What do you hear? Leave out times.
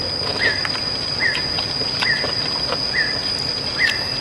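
Hillside forest ambience: a steady high-pitched insect drone.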